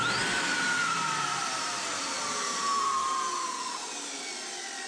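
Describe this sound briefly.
Ametek Lamb motor of a Beam central vacuum, test-run on new carbon brushes. Its whine dies away to silence.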